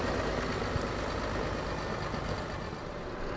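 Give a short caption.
IVECO 4x4 truck's diesel engine running steadily as it drives through snow.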